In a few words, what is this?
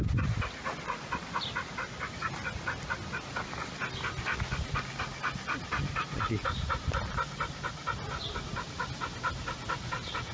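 dog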